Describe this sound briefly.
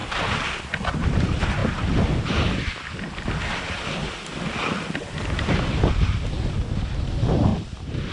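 Skis sliding and scraping down a steep snow slope, with wind rushing over the microphone.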